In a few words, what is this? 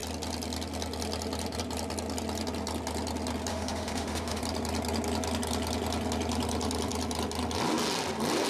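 car engine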